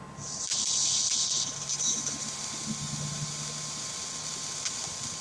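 A click, then faint hissing and crackling with more clicks for about a second and a half, easing to a fainter hiss: the coil of a Short DID rebuildable atomizer firing on a mechanical mod, with e-liquid sizzling on the wire.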